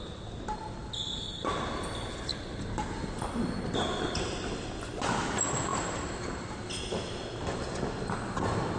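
Badminton doubles rally: rackets striking the shuttlecock in a string of sharp cracks, roughly a hit every half second to second. Short high squeaks, likely shoes on the court mat, come between some of the hits.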